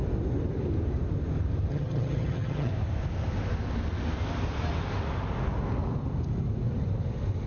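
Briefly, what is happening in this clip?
Jet noise from a climbing Boeing 737-500 and its two CFM56-3 turbofans: a steady low rumble.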